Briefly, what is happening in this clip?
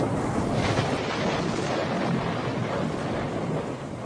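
A torrent of floodwater rushing through streets: a loud, steady roar that eases off gradually.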